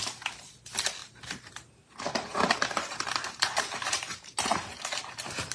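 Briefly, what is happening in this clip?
Sealed foil trading-card packs handled and shuffled in the hands, their wrappers crinkling in irregular bursts.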